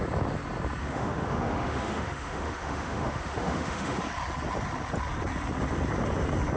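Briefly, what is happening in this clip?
Motorbike running along a street, its engine hum mixed with tyre noise and wind buffeting the microphone.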